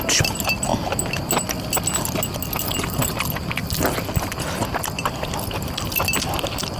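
Eating by hand: wet chewing and lip-smacking with irregular small clicks, as cooked goat meat is pulled apart and eaten. Metal rings and bracelets clink now and then.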